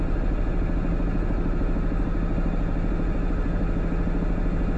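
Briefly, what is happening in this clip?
Helicopter engine and rotors running steadily, heard from inside the cockpit as it air-taxis low over the airfield. A deep drone with a faint steady whine above it.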